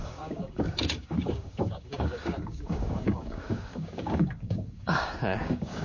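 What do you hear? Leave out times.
Irregular knocks and handling noises on a small wooden fishing boat's deck, over a low rumble.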